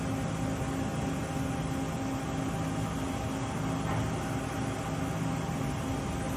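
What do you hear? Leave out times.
Matsuura HPLUS-500 CNC horizontal machining center running a cycle, coolant spraying inside the enclosure: a steady hum with a few held tones over a wash of spray noise.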